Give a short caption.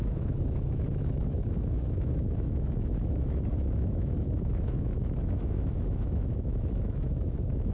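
Harley-Davidson Road Glide's V-twin engine running steadily at road speed, mixed with wind rushing over the microphone.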